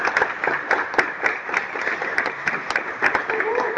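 Audience applauding: a dense, steady mass of handclaps.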